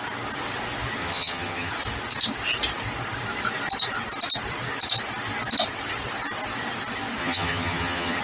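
Computer mouse buttons clicking: about eight sharp, short clicks at irregular intervals, some in quick pairs.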